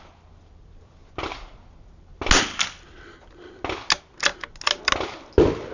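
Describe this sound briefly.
Single shots of .22 LR from a Browning A-Bolt bolt-action rifle.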